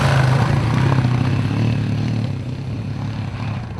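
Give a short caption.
Off-road trail motorbike engine running at a steady low note.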